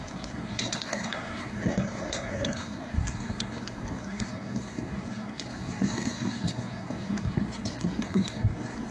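Eating by hand: chewing and mouth clicks, with fingers picking through rice and chicken on plates, giving a run of small irregular clicks and taps.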